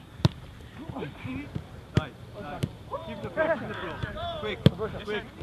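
A football being kicked in a passing drill on grass: a few sharp thuds a second or two apart, over players' voices calling in the background.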